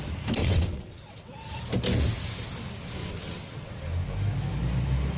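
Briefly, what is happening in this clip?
Cabin noise of a crowded diesel commuter train.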